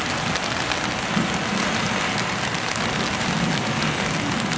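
Steady rain falling, with the low rumble of the approaching freight train's GE ET44AH diesel locomotives in the distance, swelling now and then.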